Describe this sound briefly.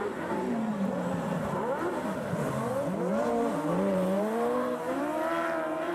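Several speedway sidecar outfits racing together, their engine notes overlapping.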